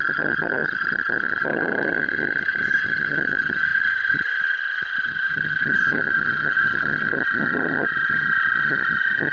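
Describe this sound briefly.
Chorus of American toads, several long, high, steady trills overlapping at slightly different pitches, with individual trills stopping and new ones taking over. The toads call with their throat sacs blown up at a spring breeding pond. Irregular low noise rustles underneath.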